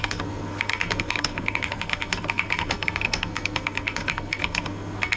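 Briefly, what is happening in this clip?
Fast, continuous typing on a Through75 mechanical keyboard.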